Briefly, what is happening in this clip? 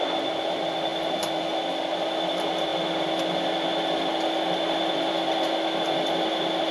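TRAK 1630 CNC lathe boring the inside of a spinning part with a turret-mounted boring bar: steady machining hum.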